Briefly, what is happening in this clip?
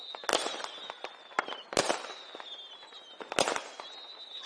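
Fireworks and firecrackers going off: a dense, irregular run of sharp bangs and crackles.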